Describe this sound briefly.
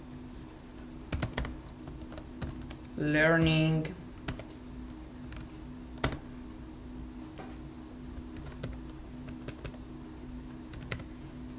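Computer keyboard being typed on, a scattered run of single keystrokes with pauses between them, over a steady low hum.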